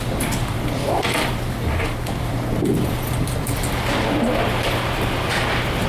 Filozofická fakulta, Univerzita Karlova v Praze, nám. J. Palacha, Praha-Staré Město, Czechia - Jan Palach University Library
Knihovna Jana Palacha, Červená knihovna. Library noise, people studying, chatting, walking by, keyboard clicking.
Recorded with Zoom H2n, 2 channel stereo mode, HIGH GAIN.